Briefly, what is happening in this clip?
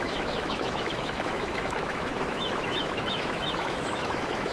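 River water running steadily, with birds chirping and singing over it.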